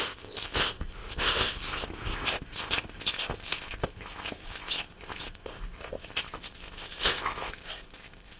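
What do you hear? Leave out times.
A person chewing crispy glazed fried chicken, with repeated crunching bites.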